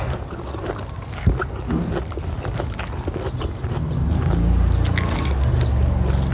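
Close-up chewing and biting of crunchy raw vegetables, with many small crisp crunches and a sharp click about a second in. A low rumble builds in the last couple of seconds.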